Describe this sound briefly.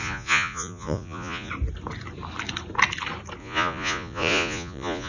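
Boston terrier biting and chewing a hand-held watermelon wedge.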